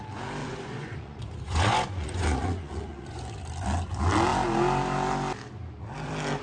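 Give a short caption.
Monster truck's supercharged V8 revving hard and falling back in repeated surges during a freestyle run.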